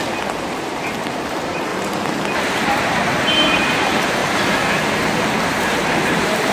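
Steady rain falling on a wet cobbled street, the hiss growing a little louder about two and a half seconds in.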